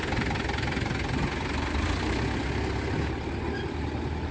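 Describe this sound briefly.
Mahindra Yuvo 415 DI tractor's diesel engine idling just after being started.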